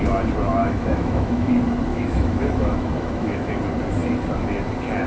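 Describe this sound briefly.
Interior running sound of a Heathrow Express Class 332 electric train in the tunnel between Heathrow Central and Terminal 5: a steady rumble of wheels on rail with motor hum.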